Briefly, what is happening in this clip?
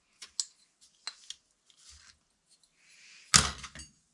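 Scattered small clicks, taps and rustling of wires and a screwdriver worked on a porcelain light fixture as the hot wire is fastened under its terminal screw.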